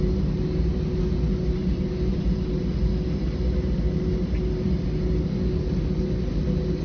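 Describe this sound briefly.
Cabin noise of an Airbus A321-231 taxiing, heard from a window seat by the wing: the IAE V2500 engines at idle make a steady low rumble with a couple of steady hums, even throughout.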